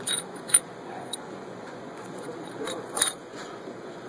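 A few light metallic clicks of small steel hardware being handled at a wheel hub while a pin is fitted through a hole in the stud, the sharpest about three-quarters of a second in and another near the three-second mark.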